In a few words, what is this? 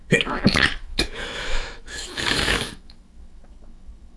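sneeze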